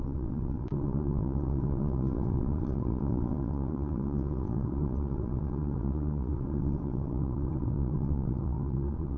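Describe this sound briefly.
Steady rumble of a car driving along a road: continuous tyre and engine noise with no changes in speed.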